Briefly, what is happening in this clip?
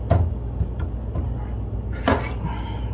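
Kitchen knife chopping an orange bell pepper on a plastic cutting board.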